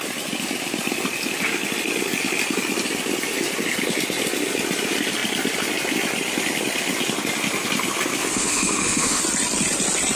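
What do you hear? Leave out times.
Steady rushing noise of running water.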